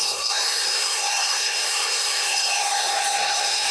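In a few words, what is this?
chirping and hum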